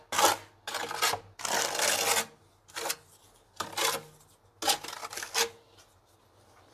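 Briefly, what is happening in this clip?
Steel trowel scraping and spreading cement-based tile adhesive across the back of a ceramic tile, in many short rasping strokes that come in clusters with brief pauses.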